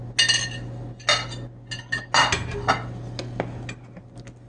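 A cooking utensil clinking and knocking against the soup pot while the chicken is stirred in: about half a dozen sharp strikes with a short metallic ring, the loudest a little over two seconds in, over a steady low hum.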